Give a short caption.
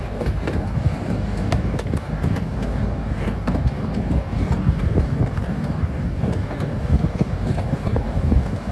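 Miniature park railroad train rolling along the track, heard from aboard: a steady rumble with many irregular clicks and knocks from the wheels and rails.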